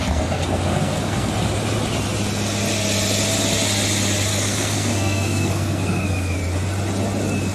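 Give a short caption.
CAT 950 GC wheel loader's diesel engine running and rising and falling in pitch as the loader pushes and levels crushed basalt.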